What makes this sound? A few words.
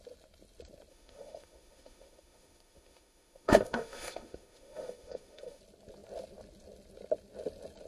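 water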